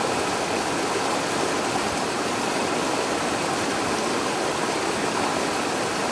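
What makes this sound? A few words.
campfire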